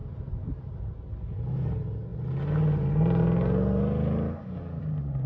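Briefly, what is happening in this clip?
M715 army truck's engine running under throttle as the truck pulls away, its note climbing as it accelerates.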